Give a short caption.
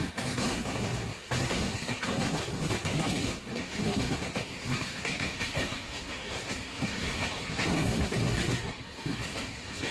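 Express passenger train running at speed, its wheels clattering over rail joints in a steady rhythm under loud rushing noise.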